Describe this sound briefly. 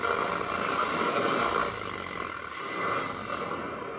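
Bare woofer driven hard by a TDA7294 amplifier board with two FET output transistors, its cone moving visibly as it plays loud program audio. The sound is dense.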